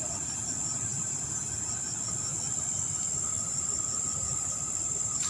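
Steady high-pitched insect chorus, crickets trilling without a break, over a low rumbling background. A single short click sounds near the end.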